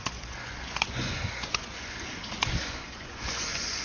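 Steady rumble of wheels rolling over pavement while riding, mixed with wind on the microphone, with a few sharp clicks and knocks at irregular moments.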